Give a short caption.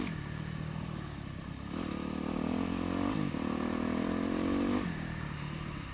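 Yamaha dirt bike engine revving up and down in repeated bursts of throttle.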